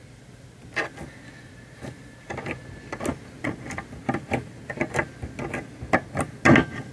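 Slime being pressed and poked with fingers, giving a run of irregular wet clicks and pops that starts about half a second in and grows louder, the loudest near the end.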